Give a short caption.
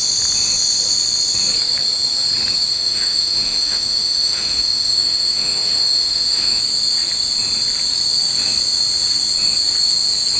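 Cicadas droning steadily in the summer trees, a dense high-pitched shrill without pause.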